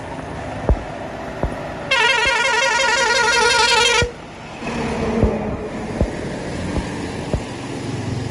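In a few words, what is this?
vehicle horn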